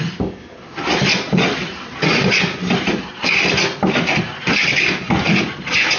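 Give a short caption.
Steel hand plane cutting along a rough-sawn sipo mahogany board, the blade shaving off thick curls.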